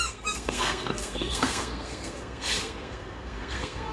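Small dog tugging at a toy held in a hand, growling faintly, with soft scuffs and scrapes from the tug.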